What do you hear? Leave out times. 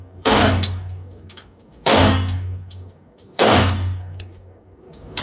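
Semi-automatic pistol firing in an indoor shooting range.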